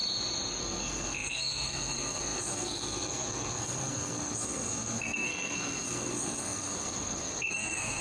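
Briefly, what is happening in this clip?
Tropical forest ambience.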